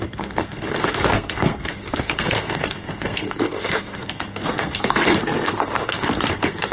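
Patterned gift-wrap paper crinkling and rustling as a child pulls it open, a dense run of irregular sharp crackles.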